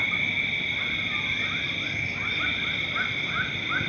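Night insect chorus: steady high-pitched shrill tones, joined from about one and a half seconds in by a fast run of short chirps, about four a second.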